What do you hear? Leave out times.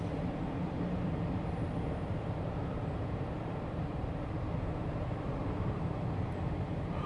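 Cars of a CSX intermodal freight train rolling past: a steady rumble of wheels on the rails.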